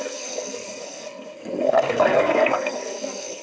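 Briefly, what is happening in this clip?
Scuba regulator breathing recorded underwater: a soft hiss as the diver inhales through the demand valve.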